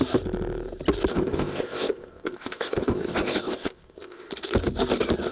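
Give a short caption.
Touring ski with a climbing skin sliding forward over crusty snow, close to a ski-mounted camera.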